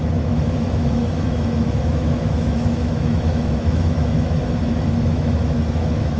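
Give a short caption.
Steady low rumbling hum that does not change.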